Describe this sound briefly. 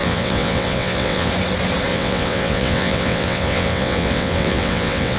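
Gleaner R75 combine's diesel engine running at a steady speed, with a steady whine over the engine note, while the unloading auger turns.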